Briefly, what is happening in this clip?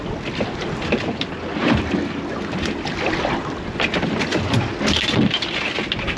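Water slapping and sloshing against a small boat's hull, with wind on the microphone and a few irregular knocks.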